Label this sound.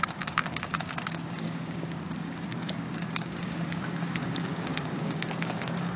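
duck pecking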